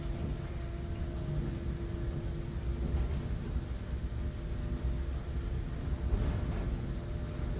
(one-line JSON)
{"date": "2011-09-10 15:42:00", "description": "wasstraat tankstation\ncar washing street tankstation", "latitude": "52.16", "longitude": "4.45", "altitude": "1", "timezone": "Europe/Amsterdam"}